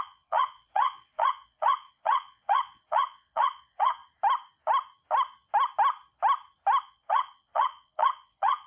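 Recorded white-breasted waterhen (ruak-ruak) call played on a loop through a small horn loudspeaker: a harsh falling note repeated evenly about twice a second, over a steady high hiss.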